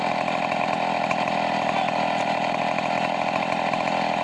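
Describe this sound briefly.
Two-stroke chainsaw cutting up a felled mahogany tree.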